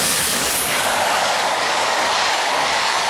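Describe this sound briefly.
LNER Peppercorn A1 Pacific 60163 Tornado, a three-cylinder steam locomotive, passing at about 90 mph. Its exhaust beats come in quick succession as it approaches.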